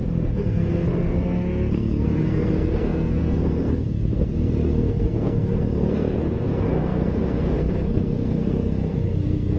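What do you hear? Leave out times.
Motorcycle engine running at road speed, its pitch rising and falling with the throttle.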